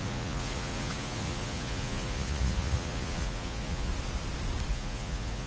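Steady rushing hiss of a distant waterfall, with faint low rumbles of wind on the microphone now and then.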